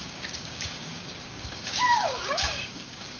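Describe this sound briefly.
Scattered drips and bare feet splashing through shallow puddles on wet concrete.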